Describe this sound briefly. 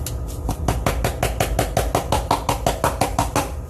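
Spice container of dried parsley shaken over a saucepan.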